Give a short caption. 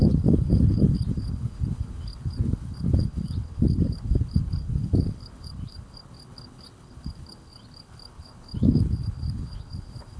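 European field cricket singing.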